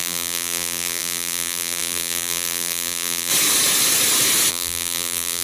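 Steady hiss of rushing water in a small rocky brook, an even, unbroken noise.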